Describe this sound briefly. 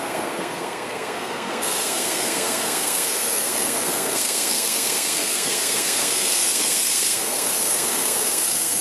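Tokyo Metro 16000 series electric train running past at close range, with a continuous rumble of wheels on rail.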